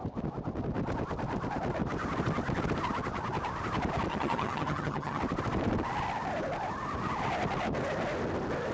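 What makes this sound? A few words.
wind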